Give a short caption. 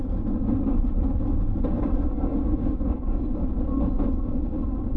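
JR West 221 series electric train running, with a steady rumble of wheels on rail.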